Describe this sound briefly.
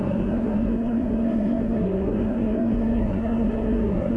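Motorcycle engine running steadily at cruising speed, its pitch rising and dipping slightly now and then.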